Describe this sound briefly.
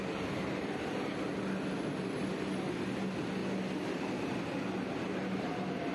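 Underground metro train running into the platform and slowing, a loud steady rumble of wheels on rail with thin high squealing tones coming and going.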